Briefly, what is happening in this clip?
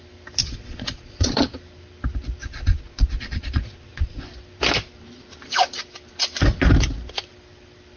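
Hands pressing and rubbing painter's tape onto a pistol mold on a cutting mat: scattered scratches, rubs and light clicks.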